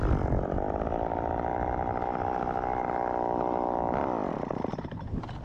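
Chainsaw engine dropping off high revs to a steady idle, then shutting off about four seconds in, its pitch sliding down as it stops.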